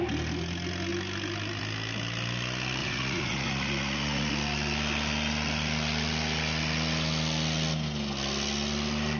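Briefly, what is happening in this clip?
Diesel tractor engines of a Swaraj 855 and a New Holland labouring at full throttle while hitched back to back in a tug-of-war pull.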